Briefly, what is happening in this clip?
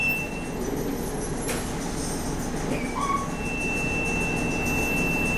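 Inside a Volvo B10M bus under way: its diesel engine runs with a steady low hum.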